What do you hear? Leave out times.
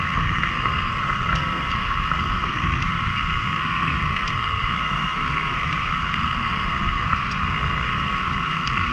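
Underwater river ambience picked up by a submerged GoPro Hero 10.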